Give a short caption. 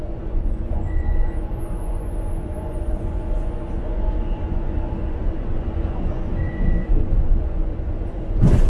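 Articulated BRT bus running along its busway, heard from inside the cabin: steady engine and road rumble under a constant hum.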